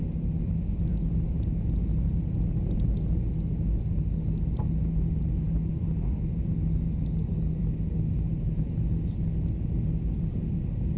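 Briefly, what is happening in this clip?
Cabin noise of a Taiwan High Speed Rail train running steadily: a constant low rumble with a steady hum.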